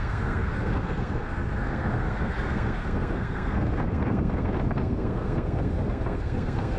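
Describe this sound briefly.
Wind buffeting the microphone of a moving racing bicycle, with a steady hiss of tyres on wet road.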